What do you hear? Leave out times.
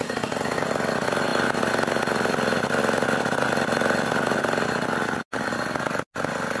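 A Chinese-made STIHL-branded two-stroke chainsaw ripping a log of ulin ironwood lengthwise.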